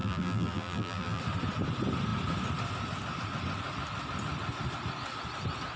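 Vehicle engine running at low speed: a steady low rumble with a faint, constant high whine, easing slightly toward the end.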